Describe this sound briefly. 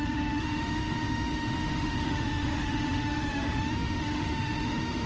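FPV quadcopter's motors and propellers whining steadily, recorded by the GoPro riding on the drone, over a low rushing of air.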